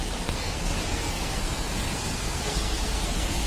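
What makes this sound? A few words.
rain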